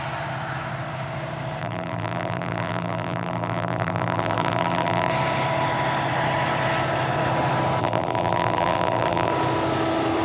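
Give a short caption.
Diesel freight locomotive consist (an SD70M-2 leading a C40-8 and eight SD40-2s) approaching and passing.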